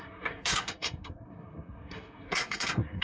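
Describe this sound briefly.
Kobalt torque wrench and socket clicking and clinking as the wrench is fitted to a hitch bolt and pulled to tighten it toward 210 foot-pounds.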